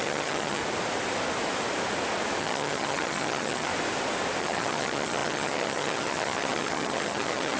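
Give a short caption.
Waterfall and the white-water stream below it rushing over rocks, a steady, even roar of falling water that does not change.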